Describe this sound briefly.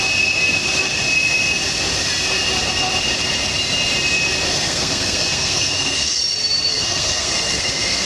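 Freight cars rolling past on a sharp curve: a steady rumble and rattle of wheels on rail.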